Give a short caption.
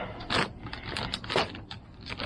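Plastic zip-top bags crinkling and rustling as they are handled and laid on an aluminium sheet pan, with sharp clicks throughout.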